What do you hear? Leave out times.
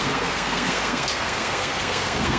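Steady rain falling, pattering on surfaces, with scattered sharp drip ticks.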